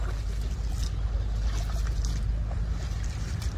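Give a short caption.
Water splashing again and again as a man wading in the lake beats and hauls a fishing net through it, about ten sharp splashes, over a steady low wind rumble on the microphone.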